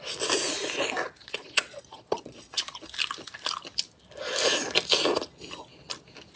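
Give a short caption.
Close-miked crunching and crackling of a langoustine's shell being cracked and peeled apart by hand.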